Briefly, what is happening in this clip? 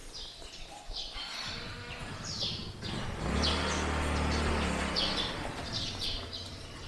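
Small birds chirping again and again in short, high notes.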